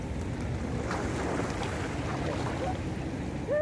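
Steady wash of sea water with wind noise on the microphone. A brief rising-and-falling call sounds near the end.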